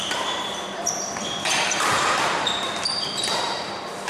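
Badminton doubles rally on an indoor court: players' shoes squeak in short high-pitched chirps on the floor, with sharp racket hits on the shuttlecock. A loud, sudden hit comes near the end.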